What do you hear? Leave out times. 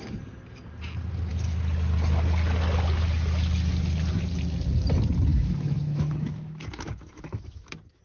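Mercury outboard motor running at speed with water rushing past the hull.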